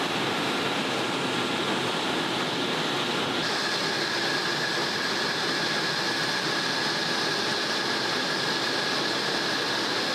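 Jet turbine running steadily: a high, even whine over a rushing noise. The whine steps to a slightly higher pitch about three and a half seconds in.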